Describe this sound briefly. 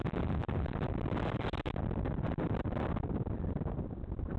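Wind rushing over a bike-mounted camera's microphone while riding in traffic, loud and rough.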